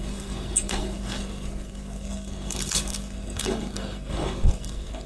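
Crisp deep-fried rice-and-urad-dal fritters crackling as they are pressed between fingers: a handful of short, sharp crunches scattered through, the loudest about three seconds in.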